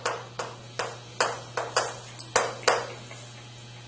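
Chalk tapping and scratching on a chalkboard as numbers and an equals sign are written: about nine sharp taps a third of a second apart, stopping about three seconds in.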